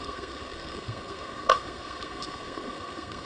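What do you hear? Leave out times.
Knife chopping through raw chicken onto a wooden chopping board.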